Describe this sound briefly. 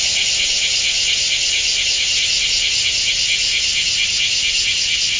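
Cicadas calling.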